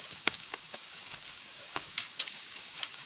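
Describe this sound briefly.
Small wood campfire crackling faintly, with scattered sharp pops and snaps over a low hiss.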